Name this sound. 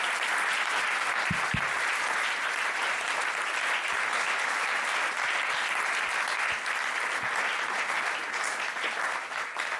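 audience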